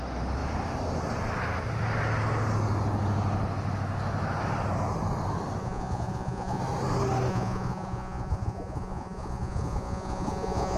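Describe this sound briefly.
Road traffic.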